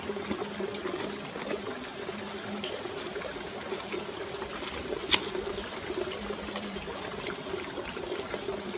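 A wooden stick scraping and poking through a bed of ashy charcoal embers: light scratching with one sharper click about five seconds in. A steady trickle of running water underneath.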